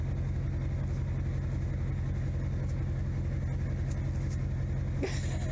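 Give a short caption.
A vehicle engine idling steadily: a low, even hum with a fast regular pulse.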